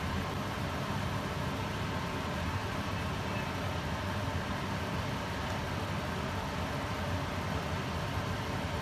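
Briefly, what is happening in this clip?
Cola-braised pork ribs bubbling and sizzling in a wok as the sauce reduces over high heat, over a steady rushing noise.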